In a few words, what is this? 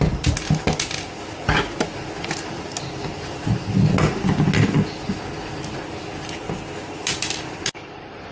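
power screwdriver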